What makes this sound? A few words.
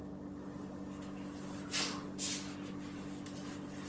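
washcloth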